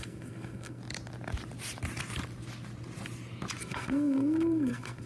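Pages of a paperback graphic novel being flipped and handled: soft paper rustles and small taps over a steady low hum. About three and a half seconds in, a child's voice hums briefly, rising and falling in pitch.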